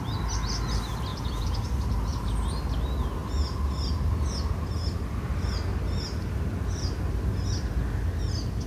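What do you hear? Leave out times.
Several small songbirds singing in many voices: short, high chirps and quick runs of notes throughout.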